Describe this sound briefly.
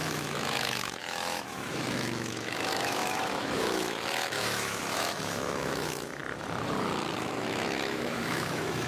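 Many cruiser and touring motorcycles riding past one after another in a continuous loud stream of engine sound, each bike's engine note rising and falling in pitch as it goes by.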